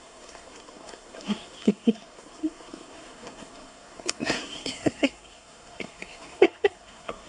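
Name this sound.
dog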